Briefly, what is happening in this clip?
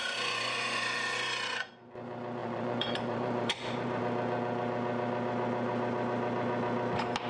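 Electric mower-blade sharpener's motor running with a steady hum.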